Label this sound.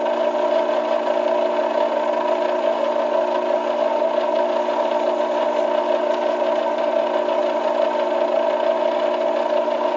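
metal lathe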